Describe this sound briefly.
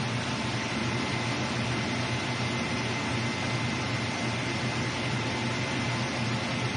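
Compact Korean-made rice milling machine running steadily while milling rice: a constant mechanical whir with a strong low hum and a faint high steady whine.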